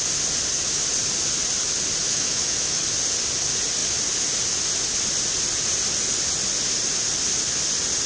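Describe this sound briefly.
Rushing water of a mountain stream cascading over boulders: a steady, even hiss that does not change.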